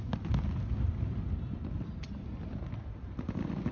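Aerial firework shells bursting: sharp bangs, two in quick succession within the first second and another about two seconds in, over a continuous low rumble of booms.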